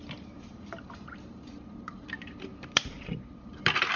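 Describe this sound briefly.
Liquid being poured into a plastic tumbler: coffee and creamer over ice.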